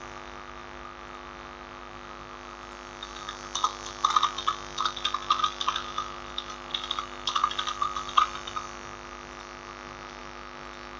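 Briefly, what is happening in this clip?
Computer keyboard typing in several bursts of quick clicks, with pauses between them, over a steady electrical hum.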